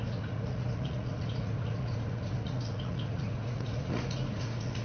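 Steady low hum with faint water trickling from a running home aquarium, and one light tap about four seconds in.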